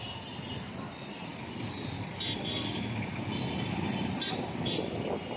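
Busy street traffic: vehicle engines running and passing, with several short horn toots.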